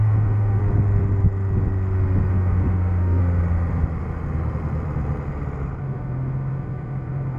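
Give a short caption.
BMW S1000R's inline-four engine heard from on the bike while it is ridden.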